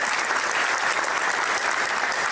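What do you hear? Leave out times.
Audience applauding: a sustained round of clapping in a hall.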